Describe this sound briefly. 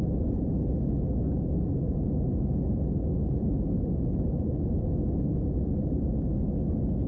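Steady low rumble inside the cabin of an Airbus A321-231 in flight: its IAE V2500 turbofan engines and the airflow over the fuselage, heard from a window seat over the wing.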